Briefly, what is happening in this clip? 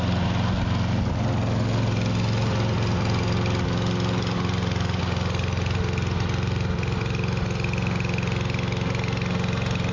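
Husqvarna 6021P walk-behind lawnmower's Kohler 149cc single-cylinder engine running steadily at an even speed.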